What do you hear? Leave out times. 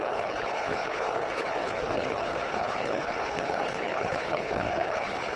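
A small engine running steadily at a constant speed, with a dense mechanical drone that holds level throughout.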